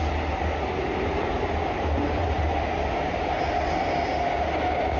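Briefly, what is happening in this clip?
Kyoto Municipal Subway Karasuma Line 20 series train heard from inside the car while running: a steady rumble of wheels and running noise.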